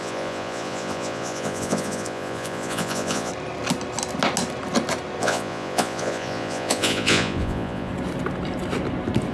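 Pizza cutter wheel rolling through a baked pizza crust and scraping over a perforated metal pizza pan, with several sharp clicks between about three and seven seconds in.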